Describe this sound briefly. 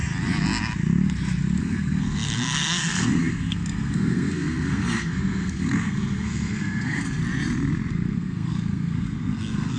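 Dirt bike engines revving up and down as the motocross bikes ride round a dirt track. At times more than one bike can be heard.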